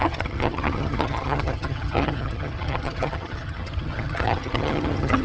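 A mountain bike running over a rough, bumpy trail: wind buffets the action camera's microphone, over a continuous clatter of knocks and rattles from the bike.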